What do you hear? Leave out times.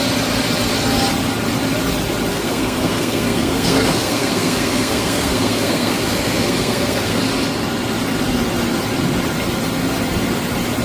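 Sumitomo Finetech KSL-12 CNC double column surface grinder running, with a steady machine hum.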